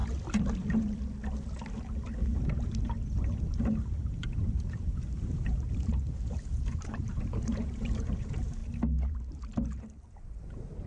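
Wind buffeting the microphone of a camera on a canoe's bow as the canoe moves through choppy lake water, with many short splashes of small waves against the hull. The wind drops off briefly about nine and a half seconds in, then picks up again.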